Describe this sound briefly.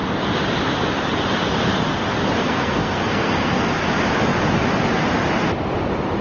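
Ocean waves breaking and whitewater rushing, a steady roar of surf mixed with wind on the microphone.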